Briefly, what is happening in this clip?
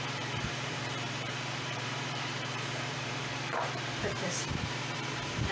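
A steady low hum.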